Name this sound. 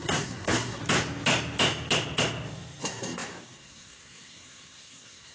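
hammering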